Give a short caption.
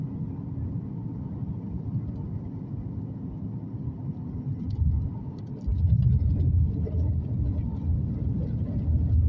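Cabin noise of a Boeing 737 MAX 9 on final approach, a steady rush of air and engine sound.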